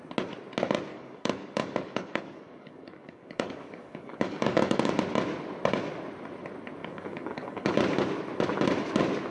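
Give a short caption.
Fireworks display: a steady run of bangs and crackles in quick flurries.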